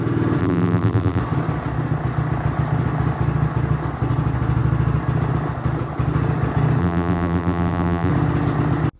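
Motorcycle engine running steadily at low speed while being ridden, a low even engine note with road and wind noise over it; it cuts off suddenly near the end.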